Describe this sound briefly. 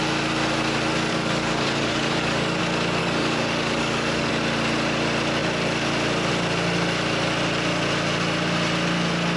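Gas engine of a Woodland Mills HM126 portable band sawmill running under load while the band blade cuts through a spruce log.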